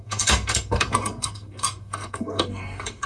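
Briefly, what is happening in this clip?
Metal parts of a Yugo SKS M59/66 rifle's action clicking and clacking as it is reassembled by hand: an irregular run of small clicks.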